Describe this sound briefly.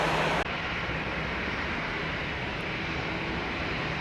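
Jet engines of a Boeing 737-8 MAX climbing away after take-off: a broad roar with fading engine tones.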